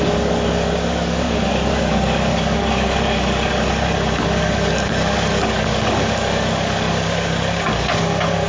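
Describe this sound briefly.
2006 Bobcat T300 tracked skid steer's Kubota four-cylinder diesel engine running while the machine is worked. Its arms come down and it drives on its tracks.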